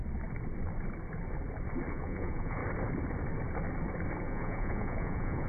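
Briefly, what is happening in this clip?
Wind and small waves lapping against shoreline rocks: a steady rushing noise, with a few brief splashes.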